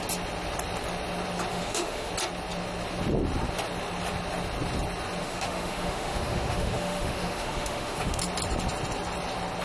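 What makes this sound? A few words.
hand tools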